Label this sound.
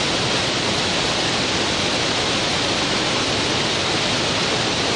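waterfall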